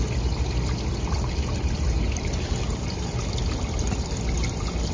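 Small pump-fed water feature trickling steadily: water spills from a tilted pot into a one-foot basin.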